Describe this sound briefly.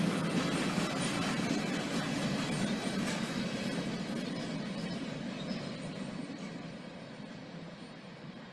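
Freight train flatcars rolling past on the rails, wheels clattering over the track.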